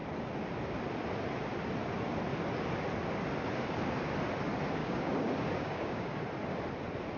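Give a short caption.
Rushing wind noise of airflow over the microphone of a camera riding on a Volantex Phoenix 1600 glider, swelling and easing. The motor is off and the glider is gliding.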